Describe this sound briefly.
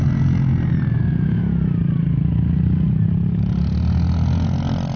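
ATV (quad bike) engines running and revving as they ride on snow, the pitch rising and falling with the throttle.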